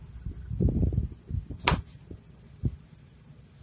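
Soft, low, muffled thumps and rustling, with a sharp click about two seconds in and a smaller knock near three seconds.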